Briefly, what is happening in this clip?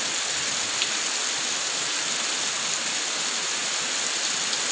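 Very heavy rain: a steady hiss of the downpour together with water pouring off a roof edge and splashing down.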